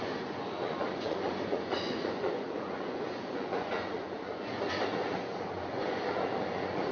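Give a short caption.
Saikyo Line electric commuter train running through the tunnel on its approach to Ōmiya's underground platforms, heard from inside the leading car: a steady rumble of wheels on rail.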